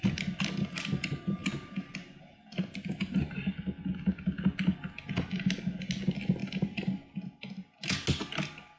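Computer keyboard being typed on: a fast, irregular clatter of key clicks, with a short lull a little before the third second and two sharper clicks about eight seconds in.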